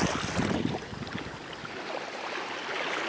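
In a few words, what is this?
waves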